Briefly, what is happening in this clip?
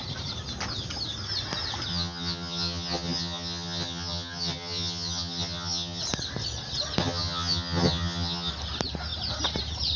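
Outdoor backyard ambience: a steady high chirping chorus.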